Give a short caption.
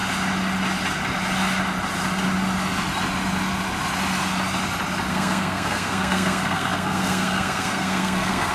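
HBXG crawler bulldozer's diesel engine running as the dozer pushes a pile of dirt with its blade.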